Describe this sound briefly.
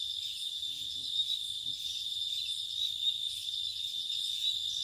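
Steady, high-pitched chorus of night insects, a continuous fast-pulsing trill that does not let up.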